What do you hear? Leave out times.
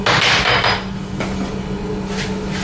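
Scattered clinks and knocks as banana slices, pineapple chunks and yogurt are dropped and spooned into a plastic blender jar, over a steady low hum.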